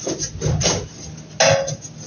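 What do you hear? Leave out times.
A blade cutting and scraping through a drop ceiling tile in short, irregular strokes.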